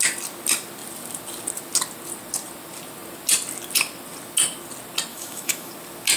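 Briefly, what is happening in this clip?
Close-up eating sounds of a person biting and chewing sauce-coated chicken wings: irregular sharp clicks of mouth and lips, a few louder ones, with short pauses between.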